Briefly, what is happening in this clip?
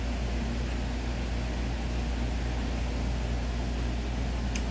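Steady low mechanical hum of a running machine, with a few faint clicks.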